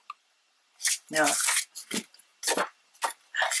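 Sheets of scrapbook paper being handled and folded, making a few short, separate rustles.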